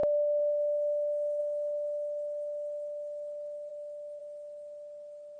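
A struck bell ringing out one clear, pure tone that fades away slowly and evenly. It is rung in remembrance after a name of the departed is read.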